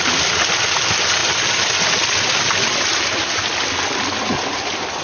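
Fast-flowing water rushing steadily, starting abruptly and easing off a little in the second half.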